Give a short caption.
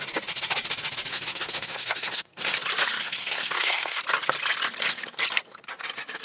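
A stiff brush scrubbing the plastic housing of a Makita 4190D cordless circular saw in soapy water, in quick back-and-forth strokes that clean off rust and grime from water corrosion. It stops briefly a few times.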